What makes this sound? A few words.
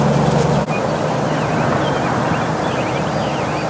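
ambient noise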